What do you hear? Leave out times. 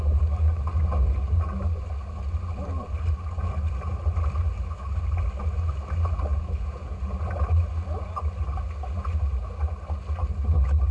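Water washing and splashing past the hulls of a small sailing trimaran under way, over a low rumble on the microphone.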